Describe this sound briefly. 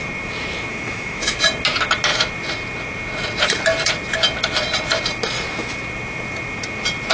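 Light metallic clicks and clinks in scattered clusters as the Enermax ETS-T40-VD CPU cooler's mounting hardware (the center bar and its retaining nuts on the crossbar bolts) is fitted by hand, over a faint steady high-pitched tone.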